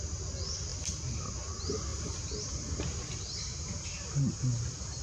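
Steady high-pitched drone of an insect chorus, with several short rising chirps over it and a single sharp click about a second in.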